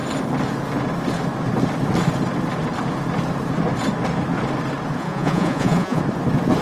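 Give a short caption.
Steel wheels of a rail car rolling along old jointed track.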